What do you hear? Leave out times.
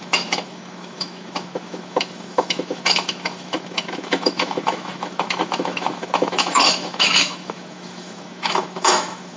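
Hand screwdriver working at a metal window frame: irregular metallic clicks, clinks and short scrapes.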